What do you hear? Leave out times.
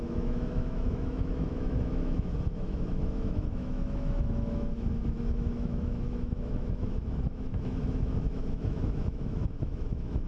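In-cabin sound of a 2011 Honda Civic Si at speed: its 2.0-litre four-cylinder engine runs at high revs under loud, rushing road and wind noise.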